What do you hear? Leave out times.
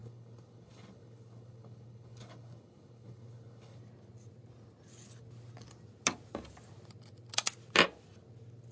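Scissors cutting curves in thin card, with paper being handled and slid on a wooden table.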